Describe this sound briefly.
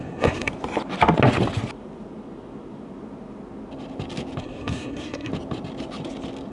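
A cigar being cut and handled: a few sharp snaps and clicks.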